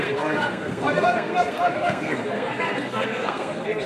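Many overlapping voices chattering at once, spectators and players talking and calling, steady throughout with no single voice standing out.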